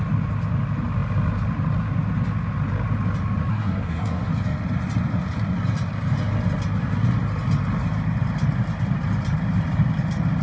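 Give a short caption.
Sonalika DI-750 tractor engine running steadily under load as it drives and pulls a Shaktiman small square baler through paddy straw.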